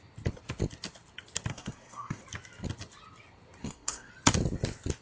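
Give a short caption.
Computer keyboard keys clicking irregularly as text is typed.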